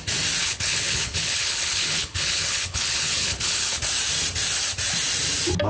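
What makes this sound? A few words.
spray gun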